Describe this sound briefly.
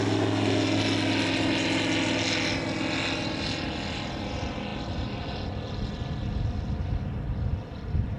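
Jet Fox light sport aircraft's Rotax 912S engine and propeller droning in a low flyby. It grows louder as the aircraft approaches.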